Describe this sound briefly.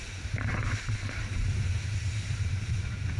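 Inflatable boat under way on open sea, heard from the bow: a steady low drone of the motor mixed with wind on the microphone.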